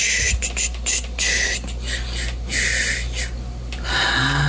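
Hushed, breathy voices whispering in short hissy bursts. About four seconds in, a steady low hum starts up and holds.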